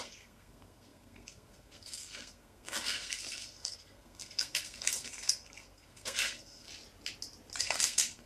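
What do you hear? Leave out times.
Small coloured aquarium stones clattering and scraping against a glass bowl and a small plastic bottle as they are gathered up and dropped into the bottle, in irregular bursts of rattling with short pauses between them.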